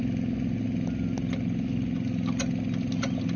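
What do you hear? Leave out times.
Single-cylinder diesel engine of a two-wheel hand tractor running steadily at idle, with scattered sharp clicks over the engine's even beat.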